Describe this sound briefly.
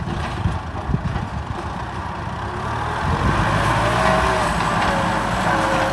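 Kubota M6040SU tractor's diesel engine running steadily while plowing.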